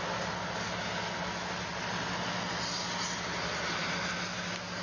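Amtrak F59PHI diesel-electric locomotive's engine running with a steady low hum as it shoves a Pacific Surfliner passenger train out of the station.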